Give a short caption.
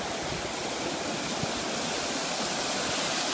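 Ocean surf breaking and washing up the beach.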